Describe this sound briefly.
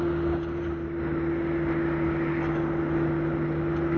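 Engine and road noise from inside a moving vehicle: a steady drone with tyre rumble.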